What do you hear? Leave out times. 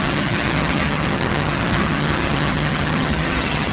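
Road traffic on a wet street in the rain: a steady hiss of tyres on wet tarmac over the low diesel running of passing double-decker buses.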